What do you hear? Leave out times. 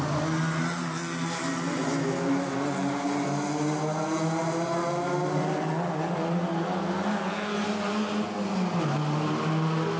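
Engines of several touring race cars, overlapping and rising and falling in pitch as the cars take a corner one after another.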